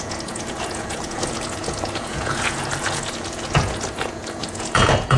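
Pan of curry sizzling and simmering as a spoon stirs in freshly added hot water. There is a knock against the pan about three seconds in and a louder clatter near the end.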